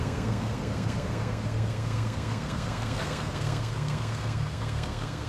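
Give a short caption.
Ocean surf breaking on a rocky shore and washing in foam over the rocks and tide pools.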